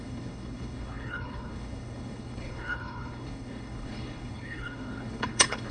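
A cat meowing outside, heard faintly through an open upstairs window: three drawn-out meows that rise and fall in pitch, over a steady low hum. Near the end come a few sharp clicks, the loudest sounds.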